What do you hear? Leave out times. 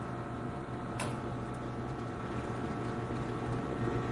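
Espresso machine brewing a single shot.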